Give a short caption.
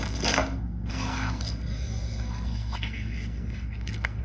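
Protective plastic film on a diamond-painting canvas crinkling and crackling as it is handled and lifted.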